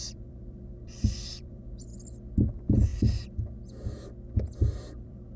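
Barn owl nestlings giving raspy, hissing begging calls, each about half a second long and repeating roughly once a second, with short low thumps and knocks from movement in the wooden nest box. The thumps are the loudest sounds, bunched in the middle and latter part.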